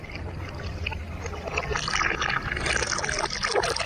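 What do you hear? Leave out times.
Garden hose running a thin stream of water into a plastic tub of water.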